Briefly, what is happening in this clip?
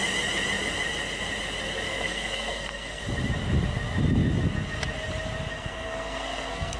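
Class 350 Desiro electric multiple unit pulling away, its traction motors whining in a tone that climbs slowly as the train gathers speed, over steady wheel and rail noise.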